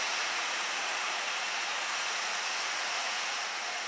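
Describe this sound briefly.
Steam locomotive standing at the platform and blowing off steam through its safety valves: a loud, steady hiss.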